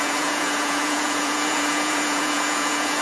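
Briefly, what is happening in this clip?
EveryGrow electric mill grinder running loud and steady with a motor whine while it grinds worm-feed ingredients poured into its hopper.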